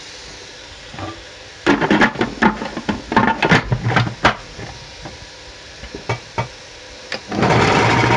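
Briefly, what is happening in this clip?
Plastic knocks and clicks as the bowl and lid are fitted onto a Bosch MCM62020GB food processor.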